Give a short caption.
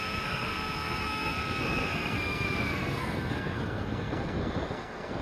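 Onboard sound of an RC Zephyr V-70 flying wing's electric motor and pusher propeller, heard from a camera on the airframe.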